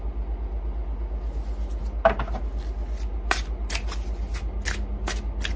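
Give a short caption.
Tarot deck being shuffled by hand.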